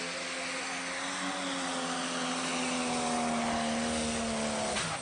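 Diesel engine of a Case IH-bodied pulling tractor running flat out under load during a pull, its pitch holding steady. About five seconds in the pitch falls sharply as the revs come off at the end of the run.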